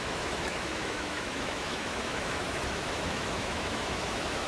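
Ocean surf breaking and washing in over shallow water at the shoreline, a steady rushing noise.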